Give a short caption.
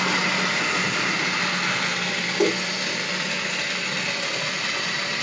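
OO gauge model railway train, a model diesel locomotive hauling tank wagons, running steadily along the track with a continuous motor whine and wheel rumble. A few short sharp clicks stand out.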